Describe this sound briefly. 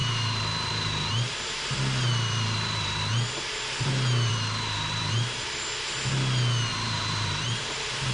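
Cordless drill boring a 35 mm hinge cup hole through a hinge drilling jig into a cabinet door.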